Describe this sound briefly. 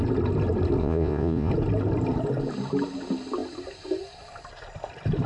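Scuba diver breathing through a regulator, heard underwater.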